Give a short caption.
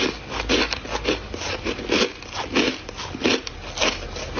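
Thick freezer frost being scraped and crunched with a metal spoon and a small wooden-handled blade, in quick repeated strokes.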